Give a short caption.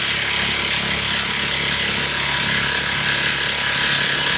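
Makita 40V XGT cordless impact wrench hammering continuously under heavy load as it drives a 300 mm long, 12 mm diameter screw into stacked timber without a pilot hole.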